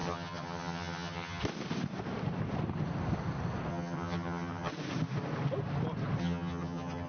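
Small ground firework going off, spraying sparks and smoke with continuous crackling, punctuated by two sharp cracks about one and a half seconds in and about four and a half seconds in.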